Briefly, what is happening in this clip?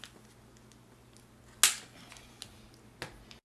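Hands pulling protective foam packaging off a motherboard: a handful of sharp clicks and snaps over a low hum.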